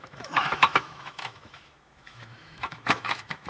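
Hard plastic knocking, clicking and scraping as a new washer fluid reservoir is pushed and worked into place inside a car's wheel well. The sounds come in two bunches, about a second in and again around three seconds, over a low steady hum.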